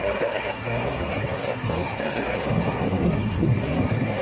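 Narrow-gauge steam locomotive standing with steam blowing off from the top of its cab: a steady hiss with an uneven low rumble beneath.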